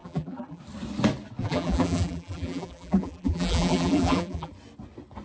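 Cardboard shipping box handled close to the microphone: a run of knocks and bumps, with two longer scraping, rubbing stretches, the louder one about three seconds in.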